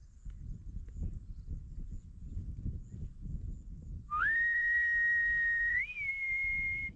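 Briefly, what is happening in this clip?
A person whistling one long call note to bring in a bison herd.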